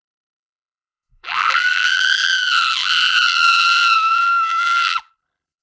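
One long, high-pitched human scream. It starts about one and a half seconds in, holds its pitch for nearly four seconds with a brief dip midway, then cuts off.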